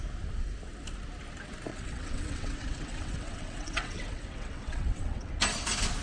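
Street traffic: a car's low engine rumble, with a short hiss about five seconds in.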